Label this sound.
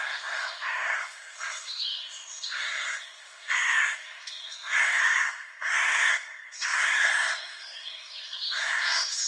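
crow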